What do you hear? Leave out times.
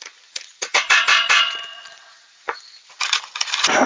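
Small sheet-metal clock motor parts clinking and clattering as they are handled against a steel bar.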